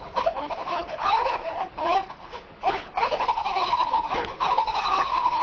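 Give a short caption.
Babies laughing hard in a run of short home-video clips.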